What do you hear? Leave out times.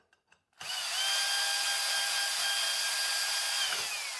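A power tool runs in four bursts.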